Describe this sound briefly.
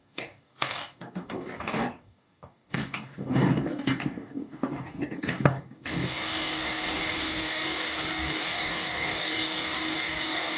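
Light scattered metal clicks and taps of an Allen key and screws being worked into an aluminium bracket.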